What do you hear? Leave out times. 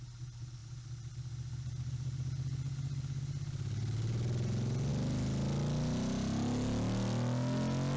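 Motorcycle engine revving.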